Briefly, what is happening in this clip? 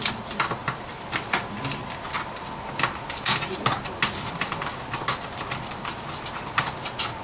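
Irregular small clicks and taps of a hand tool and fingers on the plastic top case of a laptop being reassembled.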